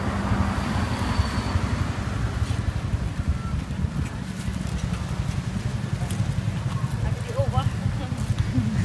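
Roadside street ambience with a low, steady vehicle engine rumble. A few voices and a short laugh come near the end.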